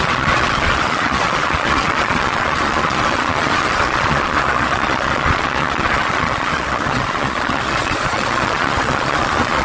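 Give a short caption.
Yamaha Lander 250 motorcycle being ridden at steady speed: its single-cylinder engine running under a constant rush of wind and road noise on the helmet-mounted microphone.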